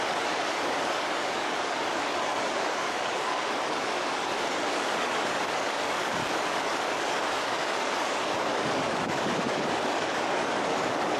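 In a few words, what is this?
wind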